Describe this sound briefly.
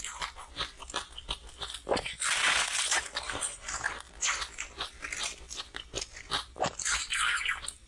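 Close-miked biting and crunching of frosted frozen ice broken from a molded block of small ice balls: sharp cracks and crackling chews throughout.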